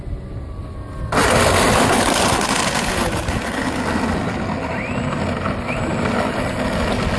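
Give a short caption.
Electric motor and propeller of an FMS Olympus foam RC aerobatic plane whirring as it lands and taxis on asphalt, the wheels rolling over the rough surface.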